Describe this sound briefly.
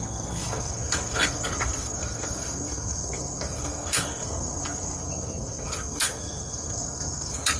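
About a dozen sharp metal clicks and clacks at irregular intervals, from an aluminium multi-position folding ladder as it is handled and its hinge locks are set. Under them runs a steady high-pitched drone of insects.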